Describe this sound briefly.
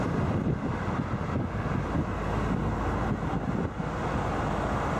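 Wind buffeting the microphone on the open upper deck of a moving tour bus, over the low rumble of the bus and passing road traffic.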